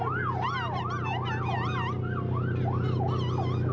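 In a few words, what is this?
siren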